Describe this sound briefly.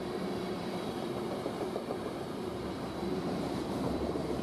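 Loaded covered hopper cars of a sand train rolling past, a steady, loud noise of steel wheels running on the rails. A faint thin high ringing tone runs over it.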